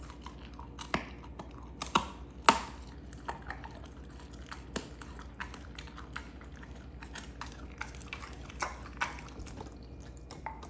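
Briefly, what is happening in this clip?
A Belgian Malinois chewing a beef rib bone: irregular sharp crunches and cracks of bone between its teeth.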